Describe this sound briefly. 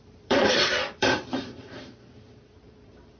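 Wooden spatulas scraping and tossing pan-roasted winged spindle tree leaves: about five short bursts of dry rustling and scraping.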